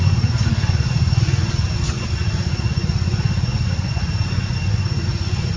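A steady low engine-like rumble with a fast flutter, with faint steady high-pitched tones above it.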